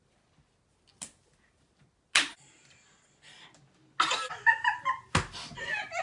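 A couple of sharp clicks in near quiet, then from about four seconds in two women shrieking excitedly and laughing.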